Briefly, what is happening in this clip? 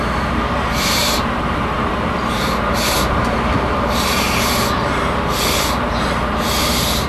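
A man sniffing and snorting hard through his nose again and again while working a beaded dog-tag chain up his nostril and out through his mouth.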